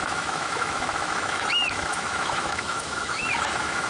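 Two short, high squeaky bird calls, each rising and falling, about a second and a half apart, over a steady faint hum.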